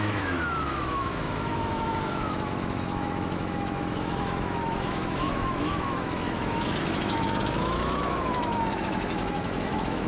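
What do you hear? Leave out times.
EGO battery-powered leaf blower running, its motor whine climbing and dropping in pitch as the trigger is squeezed and eased off.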